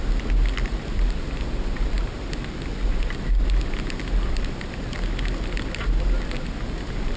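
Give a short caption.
Wind rumbling on the microphone in gusts.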